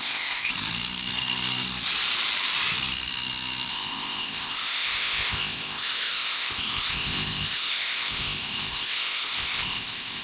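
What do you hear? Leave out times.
Electric rotary hammer chiselling into old concrete foundation.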